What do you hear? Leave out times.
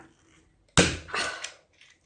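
Small plastic toy car being handled and fitted together: a series of sharp plastic clicks.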